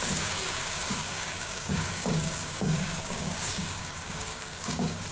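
Marinated chicken pieces sizzling in hot oil in a kadhai while being stirred with a wooden spatula. A steady frying hiss, with a few knocks of the spatula against the pan.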